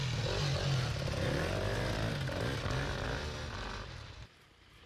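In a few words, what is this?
motorcycle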